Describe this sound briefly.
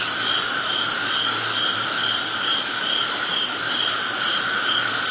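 Forest insect chorus.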